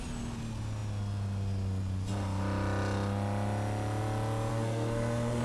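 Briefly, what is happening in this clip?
BMW E36's swapped-in M54B30 3.0-litre straight-six, breathing through headers and a Supersprint racing exhaust, pulling hard through the gears on a winding run.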